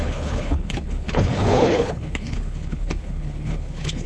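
Electric panoramic sunroof of a Mercedes-Benz ML 350 opening, its motor running with a quiet steady whir and a few faint clicks as the glass panel slides back.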